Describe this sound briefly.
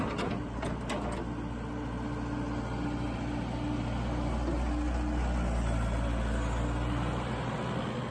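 Komatsu PC78US-6 compact excavator's diesel engine running with a steady low drone, its note shifting as the boom and arm are worked.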